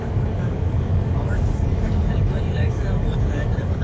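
Steady low rumble of a car driving, heard from inside the cabin, with faint voices in the background.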